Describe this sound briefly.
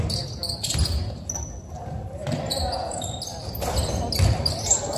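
Basketball bouncing on a hardwood gym floor during play, amid indistinct shouts and voices from players and spectators.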